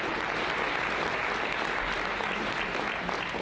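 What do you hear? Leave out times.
Audience applauding.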